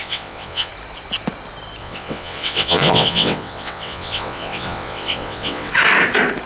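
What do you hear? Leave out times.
Handling noise of guns being put away in a wooden cabinet.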